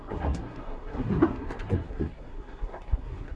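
Water slapping against the hull of a small fishing boat at sea, with a few irregular knocks.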